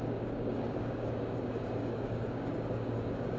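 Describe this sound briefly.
Steady in-cabin noise of a car cruising at freeway speed: tyre and road roar with a constant low engine drone, unchanging throughout.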